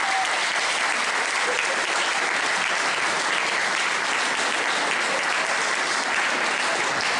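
A roomful of people clapping in steady applause.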